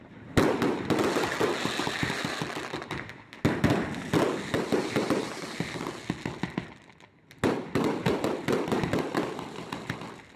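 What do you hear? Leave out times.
Evil Genius and Ball Buster consumer firework cakes firing their finale: rapid shots launching and bursting with dense crackling and popping.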